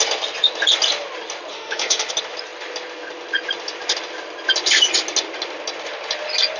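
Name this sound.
bus interior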